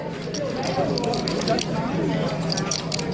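Poker-room background of many overlapping voices chattering, with frequent sharp clicks of clay poker chips being handled and stacked.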